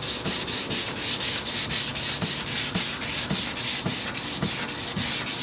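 Hand wet-sanding of a 2K-primed motorcycle body part with a sanding block and wet sandpaper: quick, even back-and-forth strokes, about five a second, flattening the primer before paint.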